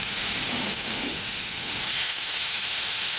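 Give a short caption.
Vegetables frying in melted butter in a stainless steel frying pan, a steady sizzle.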